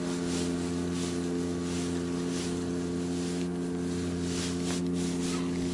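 Outboard motor running at a steady speed, with water hissing past the boat in regular pulses.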